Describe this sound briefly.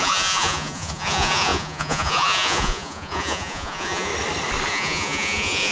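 Bezgar HM124 brushless RC car, running on a 3S LiPo, driven in bursts: its electric motor whines up and down as the throttle is worked, with tyre and gravel noise as it scrabbles over the dirt.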